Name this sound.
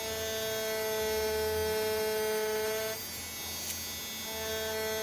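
tattoo machine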